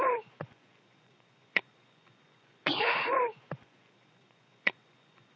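A toddler's short breathy squeal, repeated three times about three seconds apart in an identical loop. Sharp single clicks fall between the squeals.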